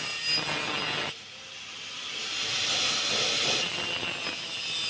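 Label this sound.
power tool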